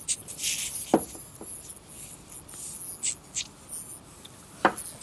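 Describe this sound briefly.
Scrambled audio of an encrypted pay-TV channel: a garbled run of short, scratchy hissing bursts in a speech-like rhythm.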